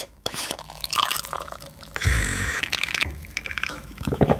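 Screw cap of a small aluminium drink bottle cracking open with a sharp click, then the drink poured into a small glass about two seconds in, followed by gulps as it is drunk.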